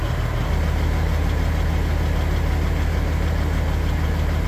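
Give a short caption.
Steady low rumble of an idling semi-truck diesel engine while diesel is pumped through the nozzle into the tank.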